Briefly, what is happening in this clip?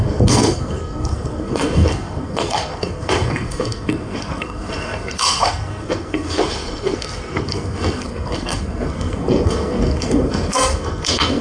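A person chewing and biting into soup-soaked meat, with wet smacking mouth clicks.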